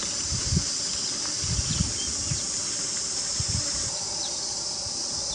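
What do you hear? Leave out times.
Countryside ambience.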